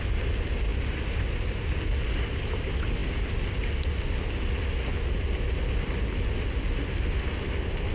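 Steady low outdoor rumble with no distinct events, of the kind made by light wind on the microphone, with a couple of faint ticks near the middle.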